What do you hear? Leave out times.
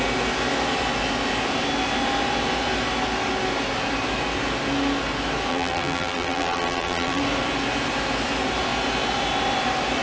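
Steady machinery hum made up of several steady tones.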